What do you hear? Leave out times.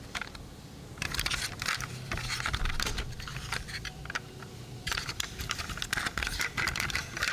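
Die-cast toy cars handled in the hand: repeated small clicks, scrapes and metal-and-plastic clatter as a door is swung open and the cars are turned over, with some louder bursts of handling noise.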